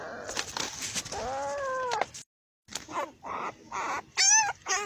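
Puppy crying in a string of short, high-pitched yelps and whines, each bending in pitch, the loudest about four and a half seconds in. Rustling and knocks from the sheet and debris being moved come during the first two seconds.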